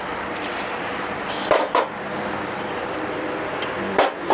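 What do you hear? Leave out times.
Scattered metallic clinks and knocks of tongs against a metal box and wire cage while burning firewood is moved under the box.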